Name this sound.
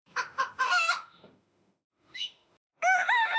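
chicken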